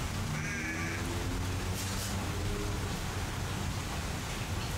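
A faint crow caw, once, about half a second in, with a light click about two seconds in over quiet room tone.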